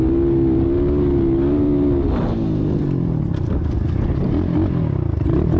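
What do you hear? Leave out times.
Apollo Z20 pit bike's single-cylinder four-stroke engine revving up and down again and again as it is ridden hard. It is running on a re-jetted replacement carburetor with a 27.5 pilot jet and picks up cleanly on hard throttle without bogging.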